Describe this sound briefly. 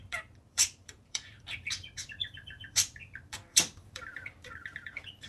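A pair of budgerigars chattering: a busy, irregular run of short chirps, warbles and sharp clicks.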